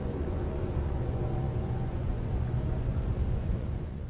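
A loud, steady rumbling noise with a faint high pip repeating about four times a second.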